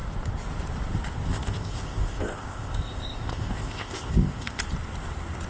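Handling noise from a hand-held camera sweeping over the grass: a steady low rumble with scattered light clicks and knocks, and one slightly louder bump about four and a half seconds in.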